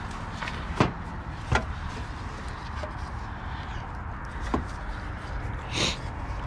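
A few sharp plastic clicks and taps as gloved hands work a bulb socket and wiring harness behind a car's headlight housing, with a short rustle about five and a half seconds in, over a steady background hiss.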